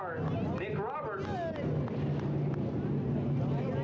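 Dirt-track modified race car engines running at low speed after the checkered flag, settling into a steady low drone about halfway through, under a loudspeaker voice at first.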